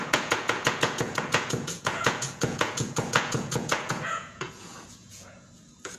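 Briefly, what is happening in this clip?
Cleaver chopping cabbage on a cutting board.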